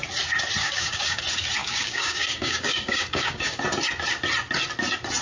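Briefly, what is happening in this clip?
Metal spoon stirring a liquid dressing in a small stainless steel bowl.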